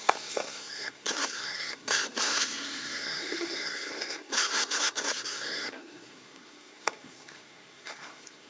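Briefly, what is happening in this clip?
Handheld propane torch flame hissing steadily into a bee smoker to burn off caked creosote, with scattered clicks.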